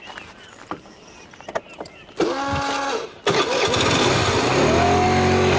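Motor scooter being started: a brief whine about two and a half seconds in, then the engine catches about a second later and revs as the scooter pulls away.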